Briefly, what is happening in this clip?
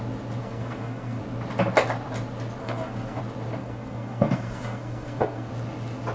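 Colouring pens or pencils being handled while colouring: scattered short clicks and knocks, about five sharper ones.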